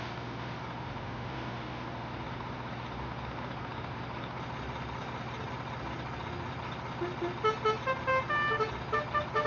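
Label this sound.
truck horn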